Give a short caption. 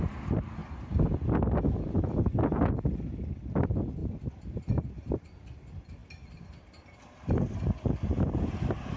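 Strong wind buffeting the phone's microphone, a heavy rumbling rush mixed with passing car traffic.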